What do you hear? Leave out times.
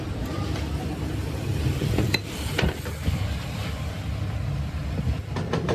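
A few sharp metallic clicks and taps as the steel carrying handle of a Blackhawk hydraulic bottle jack is fitted and knocks against the jack's steel body.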